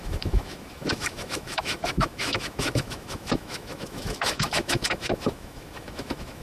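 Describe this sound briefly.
Scattered light clicks, taps and rustling, irregular and bunched into two busier spells, as of someone moving about and handling things around a truck cab.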